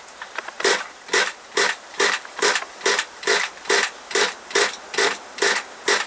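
Pull-starter of a very cold SH18 nitro engine yanked over and over, about two pulls a second, each pull a short rasp of cord and engine turning over. The engine does not fire: a cold start that is not catching.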